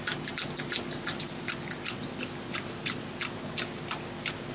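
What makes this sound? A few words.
fox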